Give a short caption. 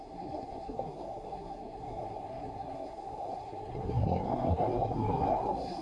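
Scuba regulator breathing heard through an underwater camera housing.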